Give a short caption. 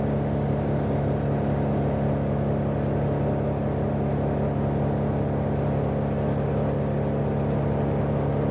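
Crane truck's engine running steadily at a constant speed while the crane works.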